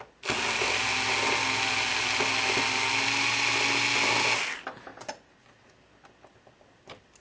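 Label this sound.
power screwdriver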